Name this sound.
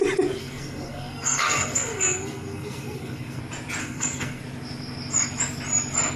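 dog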